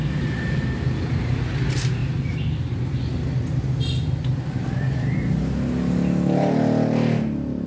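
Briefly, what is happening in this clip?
A motor vehicle engine running.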